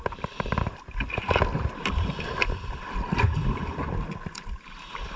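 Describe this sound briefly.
Wind and water noise on a small outrigger fishing boat at sea, with scattered knocks and clicks as fishing rods and line are handled to sort out a problem with the line.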